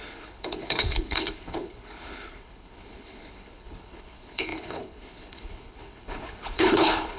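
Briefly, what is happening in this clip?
Metal clinks and clanks from a lathe tool post and tool holder being adjusted by hand with an adjustable wrench.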